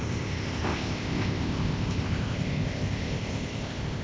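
Steady city traffic noise: cars passing on the road, a low rumble of engines and tyres.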